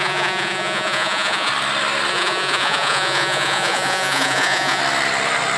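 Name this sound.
power tool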